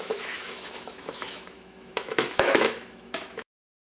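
Chopped romaine lettuce sliding off a plastic cutting board and dropping into a plastic salad spinner basket: a crisp rustling and crunching with a few sharp knocks, loudest a little over two seconds in. The sound cuts off suddenly near the end.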